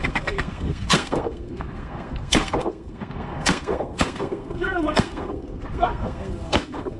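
Shotgun shots at flying ducks, about six in all spread over some six seconds, two of them half a second apart near the middle.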